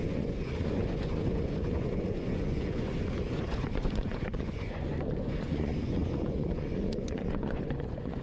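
Wind buffeting the microphone of a camera on a mountain bike rolling fast down a leaf-covered dirt trail, a steady low rush mixed with tyre and frame rumble. A few sharp rattling clicks come about six and a half to seven and a half seconds in.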